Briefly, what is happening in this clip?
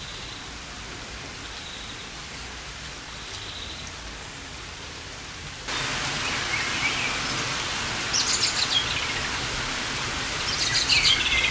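Steady rain falling.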